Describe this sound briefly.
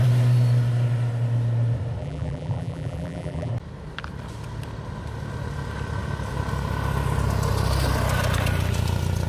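Motorcycles riding past one after another, in separate cuts. First a large touring motorcycle with a low rumble, cut off abruptly.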